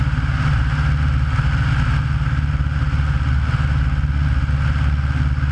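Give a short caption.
Aeronca light aircraft's piston engine and propeller running steadily in level cruise, heard from a camera mounted outside the fuselage.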